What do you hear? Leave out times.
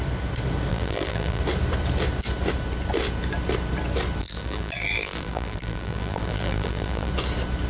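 Close-up mukbang eating sounds: wet chewing and crunching of mouthfuls of fried rice with jengkol and raw green chillies, with frequent sharp clicks of a metal spoon against a ceramic plate.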